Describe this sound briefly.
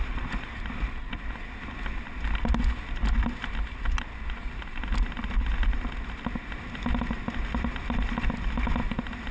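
Mountain bike clattering down a rough dirt and rock singletrack at speed: a dense, irregular run of knocks and rattles from the tyres, chain and frame over stones, over a low rumble.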